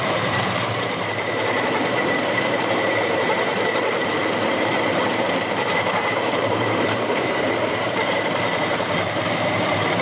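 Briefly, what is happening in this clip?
Rail-mounted golf cart running along a railway track: a steady rumble of its wheels on the rails with a constant high whine over it.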